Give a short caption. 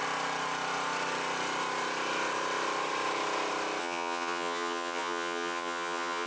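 Predator 212cc, 6.5 hp single-cylinder four-stroke engine running steadily on a log splitter.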